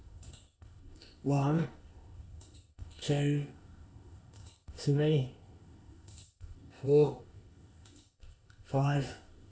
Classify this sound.
Speech > Solo speech